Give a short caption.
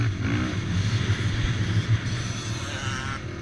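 Racing quad's engine, heard from on board, revving up and falling off again and again as the rider works the throttle and gears around a dirt track.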